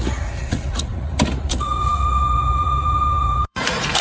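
Low, steady rumble inside a car's cabin with a few light clicks. About halfway through, a steady high-pitched tone comes in and holds for about two seconds, then everything cuts off abruptly.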